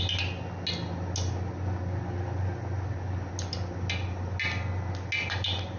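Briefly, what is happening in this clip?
Cooking oil heating in an aluminium wok, crackling and popping every so often as the sprinkled water droplets boil off, over a steady low hum. The oil is not yet hot enough for frying.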